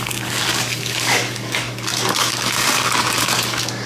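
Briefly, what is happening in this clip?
Clear plastic wrapping being handled, crinkling faintly in short irregular bursts, over a steady low hum.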